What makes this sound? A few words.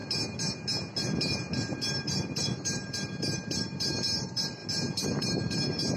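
crossing bell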